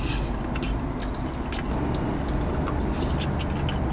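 A person chewing a mouthful of food with wet mouth noises, lip smacks and small clicks, while licking his fingers. A low steady hum runs underneath.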